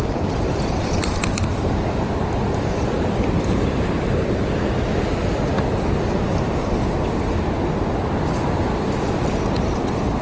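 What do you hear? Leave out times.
Steady rush of fast water released through a dam's open gates, mixed with wind buffeting the microphone.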